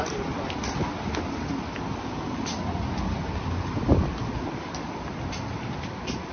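City street noise while walking: a steady low rumble of traffic, with faint ticks like footsteps on the pavement and a brief murmur of a voice about three and a half seconds in.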